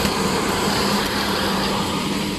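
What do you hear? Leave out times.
Heat shrink tunnel running with a steady hum.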